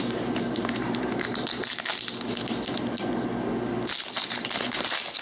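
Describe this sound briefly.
A trading-card pack wrapper being torn open and crinkled by hand.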